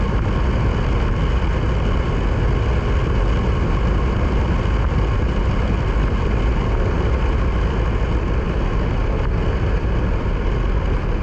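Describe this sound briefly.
KTM Duke 390's single-cylinder engine running at a steady cruising speed under heavy wind and road noise, holding the same pitch and level with no gear changes or revving.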